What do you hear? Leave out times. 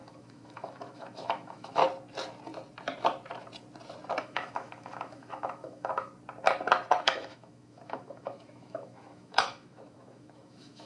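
Metal bolts and hardware clicking and clinking as they are handled and started by hand through the plywood shell into the chair's uprights, with irregular knocks as the shells are moved about.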